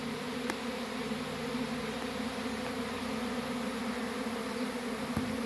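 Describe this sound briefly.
A swarm of honey bees flying in a dense cloud and settling into a cluster on a tree branch, making a steady humming drone of many wingbeats.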